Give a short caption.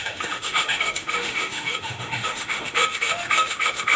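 Rapid hand scraping and scrubbing on cement flower pots as they are cleaned.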